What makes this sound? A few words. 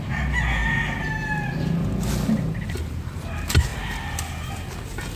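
rooster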